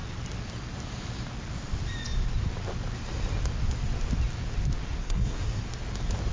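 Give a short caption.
Burning plastic Stretch Armstrong toy head crackling and popping.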